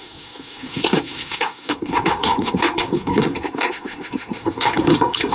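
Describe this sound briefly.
Tap water running onto a slab of pork belly in a dish in a stainless steel sink, with splashing and the wet slap and rub of hands washing the meat.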